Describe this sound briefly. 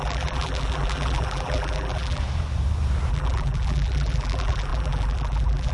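Small waves breaking and washing up a sandy beach.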